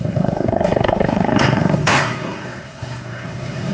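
Sliding chalkboard panels being moved: a rapid, rattling rumble for about two seconds as the board runs in its frame, ending in a sharp knock as it stops.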